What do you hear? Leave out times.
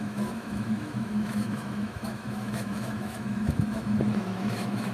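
Voron 3D printer running a print: its stepper motors hum with a wavering pitch as the toolhead moves, over a steady whir.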